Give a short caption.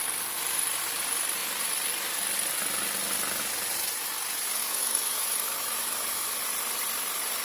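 Ryota electric jigsaw, modified with a long cloth-cutting knife blade, running steadily as it slices through a thick block of foam.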